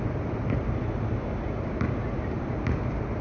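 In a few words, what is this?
basketball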